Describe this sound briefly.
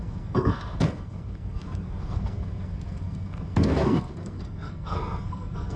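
Scattered thumps and clanks of scrap metal and appliances being handled and loaded, over a steady low hum.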